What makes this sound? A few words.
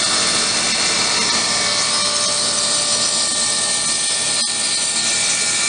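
table saw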